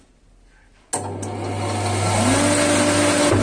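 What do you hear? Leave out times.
Home electric flour mill (atta chakki) being switched on to test a newly replaced controller card: a few light clicks and taps.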